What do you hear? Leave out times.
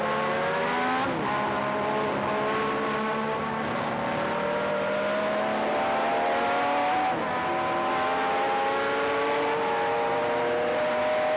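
Engine of a 1978 Ligier Matra Formula One car, a Matra V12, heard onboard at racing speed. It climbs through the gears with brief dips at each upshift and holds a high steady note.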